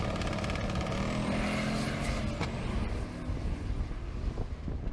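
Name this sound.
drag car engine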